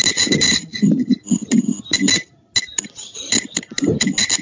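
A student's voice over an online video call, broken up by rapid crackles and clicks with high ringing tones: the student's faulty microphone is garbling the sound, which the class calls a bad sound.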